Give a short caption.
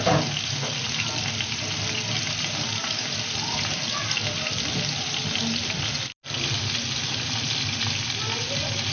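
Beef seekh kebabs frying in ghee and oil on an iron tawa: a steady sizzle with a few sharp pops or clicks. The sound drops out for an instant late on.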